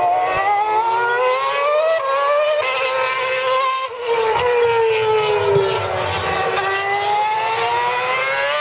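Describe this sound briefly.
2012 Formula One cars' 2.4-litre V8 engines running at high revs as the cars pass through corners and along the straight. The pitch climbs and falls in long glides as they accelerate, lift and go by.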